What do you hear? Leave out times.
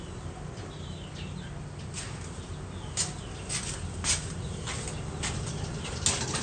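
Scattered light clicks and knocks from brushes being handled against a metal machine, over a faint low hum.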